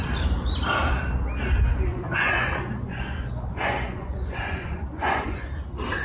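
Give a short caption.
A man breathing hard during a set of barbell bent-over rows.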